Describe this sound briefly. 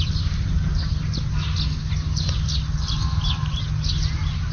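Outdoor ambience: a low, steady rumble of wind on the microphone.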